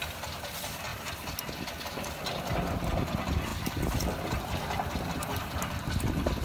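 Fishing boat's engine running at idle, a steady low rumble that grows louder about two and a half seconds in, with scattered small clicks of shell and rope being handled.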